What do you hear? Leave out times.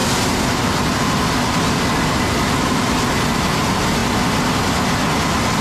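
Combine harvester running steadily while harvesting corn: a constant heavy engine and threshing drone with several held tones over a low rumble.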